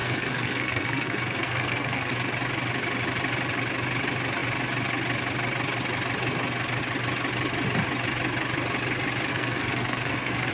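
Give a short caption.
Kia Sportage CRDi common-rail diesel engine idling steadily.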